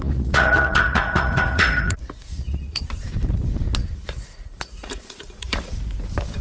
Firetower, Ouabache State Park, Bluffton, IN, USA - Climbing the fire tower and petting a dog (sound recording by Tyler Boggs)
Sound recording by Tyler Boggs. Climbing up the fire tower at Ouabache State Park, Bluffton, IN. Recorded at an Arts in the Parks Soundscape workshop at Ouabache State Park, Bluffton, IN. Sponsored by the Indiana Arts Commission and the Indiana Department of Natural Resources.